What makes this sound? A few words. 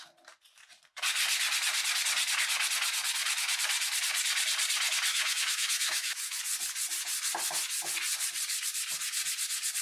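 hand sanding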